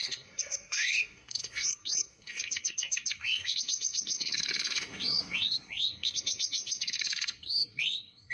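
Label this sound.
shrike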